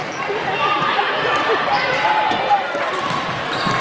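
Busy indoor volleyball hall: overlapping, indistinct chatter of players and spectators, with volleyballs bouncing and slapping on the hard court floor in short sharp knocks throughout.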